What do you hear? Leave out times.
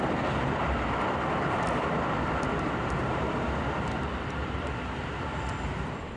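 Keikyu limited express train running at speed through a tunnel, heard from inside the car.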